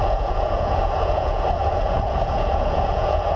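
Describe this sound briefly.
Steady wind rush and tyre-on-road noise from a road bike rolling along a paved road, picked up by a camera on the handlebars, with two brief ticks.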